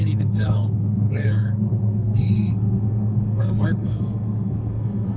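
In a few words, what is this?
car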